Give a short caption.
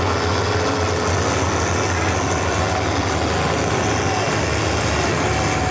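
MTZ Belarus tractor diesel engines running steadily with a deep, continuous hum.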